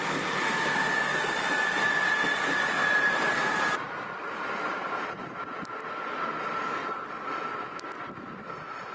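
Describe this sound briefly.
Diesel train moving slowly through the station, its wheels squealing on the rails in a steady high tone.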